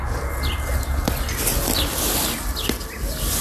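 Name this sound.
cow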